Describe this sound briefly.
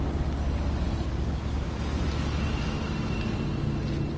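An engine running steadily with an even low hum, over the noise of road traffic passing.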